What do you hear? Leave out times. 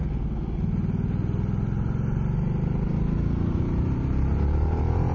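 Ducati Multistrada motorcycle engine pulling hard under acceleration.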